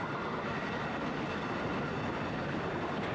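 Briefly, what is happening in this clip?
Long freight train's container wagons rolling past on the rails: a steady rumble and clatter of wheels, with several steady high-pitched tones above it.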